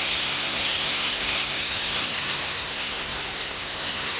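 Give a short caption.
Plasma cutter hissing steadily as it cuts through the old welded steel bracket on the mower deck.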